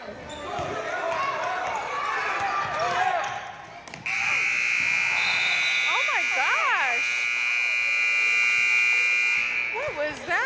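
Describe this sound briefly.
Basketball dribbled on a hardwood gym floor amid crowd voices.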